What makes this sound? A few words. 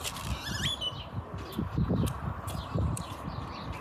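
child voice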